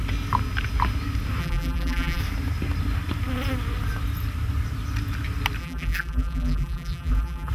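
Flies buzzing close by, one passing near about three and a half seconds in, over a steady low rumble, with a few short clicks and scuffs from the plough and feet in loose, dry soil.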